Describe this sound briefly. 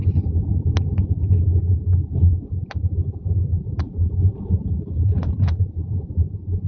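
Car interior noise while driving: a steady low engine and road rumble.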